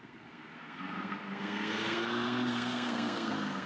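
Straight-piped 2003 VW Golf TDI, a 1.9-litre four-cylinder turbodiesel, accelerating past: its engine note grows louder and rises slightly, is loudest about two and a half seconds in, then drops in pitch and fades as the car pulls away.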